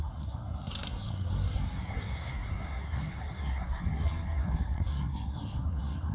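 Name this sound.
breathing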